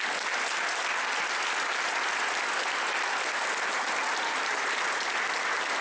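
Many people applauding, a dense and steady clapping that holds at one level throughout.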